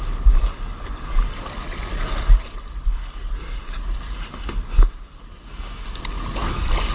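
Sea water sloshing and splashing against a paddleboard close to the microphone, with low dull thumps every second or so and louder splashing near the end.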